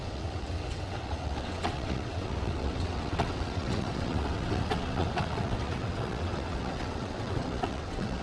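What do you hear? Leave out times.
A 760 mm narrow-gauge passenger train rolls slowly past, pushed by its small electric locomotive. Its wheels rumble and click over the rail joints, growing louder as it draws level.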